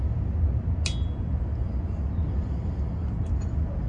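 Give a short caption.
Wind rumbling on the microphone.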